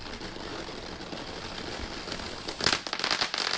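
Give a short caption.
'Purple Frost' ground fountain firework spraying sparks with a steady high hiss.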